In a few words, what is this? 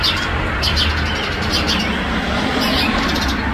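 bird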